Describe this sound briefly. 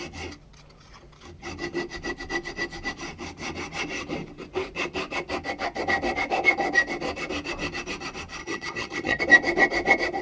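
Wooden hammer handle being sanded with a strip of abrasive cloth pulled back and forth around it, shoeshine-style.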